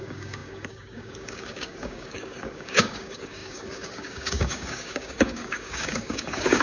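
Cardboard shipping box being handled and opened by hand: scraping and rustling of cardboard, with several sharp clicks and knocks from about two and a half seconds in.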